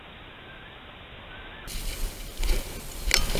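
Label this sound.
shotgun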